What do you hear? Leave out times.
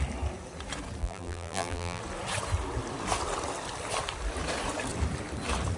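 Wind buffeting the microphone in a low rumble, over the wash of calm sea water at a rocky shore, with a few short sharp clicks scattered through.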